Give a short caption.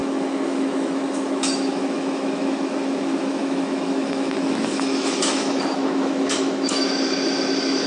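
Copper vapor laser system humming steadily.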